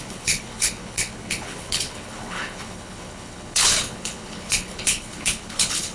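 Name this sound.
scissors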